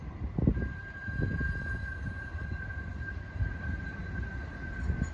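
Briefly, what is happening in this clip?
Sheffield Supertram tram rolling round a curve toward the stop.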